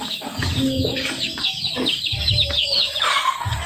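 A flock of chickens calling together: a dense, overlapping run of short, high, falling peeps, with a few lower clucks underneath.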